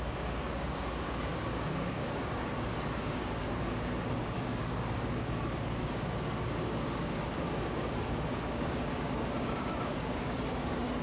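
Steady drone of idling diesel engines from parked semi trucks, with a constant low rumble and a few held tones.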